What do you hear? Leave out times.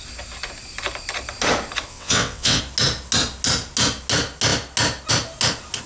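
Hammer striking a steel tube clamped in a bench vise.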